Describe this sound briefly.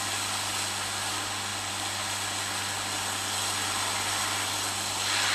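Hot air rework station blowing a steady hiss over a constant low hum while reflowing solder paste under replacement capacitors.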